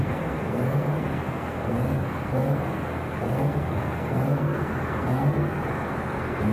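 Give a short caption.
Many tractor diesel engines revving together in a loud, continuous din.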